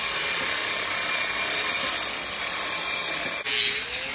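Steady, hissing power-tool noise. Near the end it changes abruptly to an angle grinder cutting into the base of a stainless-steel pool handrail, with a tone rising in pitch.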